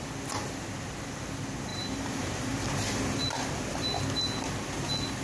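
A paperboard charger box being opened by hand and its inner card tray drawn out: soft scraping and rustling of the card, with a sharp tap about half a second in and a louder one about three and a half seconds in.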